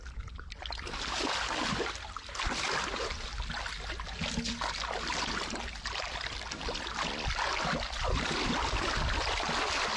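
Hands and feet splashing and sloshing in shallow muddy water while groping through the mud for fish, with short wet slaps and squelches, growing louder in the last few seconds.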